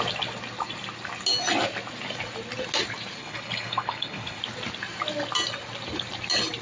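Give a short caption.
Kachoris deep-frying in hot oil in a kadhai, a faint steady sizzle with occasional clinks and scrapes of a metal slotted spoon.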